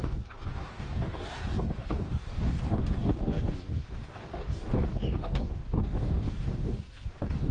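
Strong wind buffeting the microphone on an open fishing boat at sea: a loud, gusting low rumble that rises and falls throughout.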